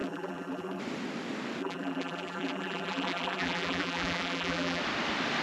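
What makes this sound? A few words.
running water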